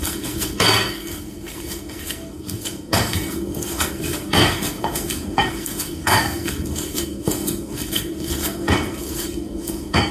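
An ulekan pestle mashing tofu in a glass bowl: irregular sharp knocks and clinks as it strikes the glass, about six louder knocks with the loudest about half a second in, between softer scraping clicks.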